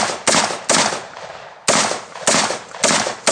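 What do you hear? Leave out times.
AR-15 carbine fired rapidly in long strings of shots.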